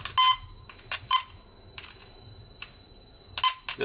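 Pro 210F filter tone probe giving three short, separate beeps as its tip is swept past the coaxial cables, over a faint steady high whine: it is picking up the tone generator's signal only in brief snatches, before it settles on the cable carrying it.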